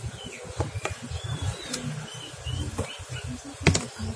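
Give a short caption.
Hand-stitching a shoe sole: a handful of sharp clicks and a dull on-and-off rumble from the hands, needle and thread working the sole close to the microphone.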